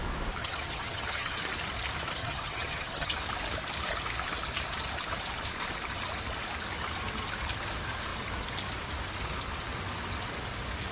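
Steady rush of running water, with scattered faint crackles.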